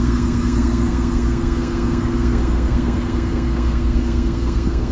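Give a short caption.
Idling engines of stopped cars and a city bus in jammed traffic, a steady low-pitched hum that holds even throughout.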